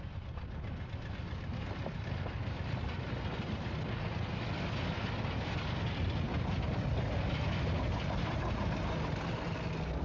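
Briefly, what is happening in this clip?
Heavy industrial machinery running.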